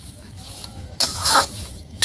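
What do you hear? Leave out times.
A metal spoon scrapes and knocks against an iron kadai as raw pork pieces are tossed with spices and oil, in irregular strokes.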